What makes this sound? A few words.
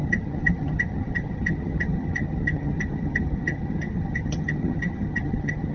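car indicator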